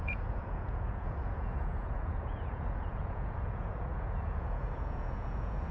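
A steady low rumble fills the field recording, under a faint high whine from the FMS Zero's small electric motor flying at a distance. A quick run of short high beeps ends just after the start.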